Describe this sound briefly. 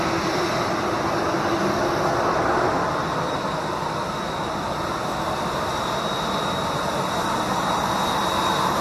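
Airbus A320 jet engines running loud and steady as the airliner moves along the runway, with a faint high whine over the engine noise.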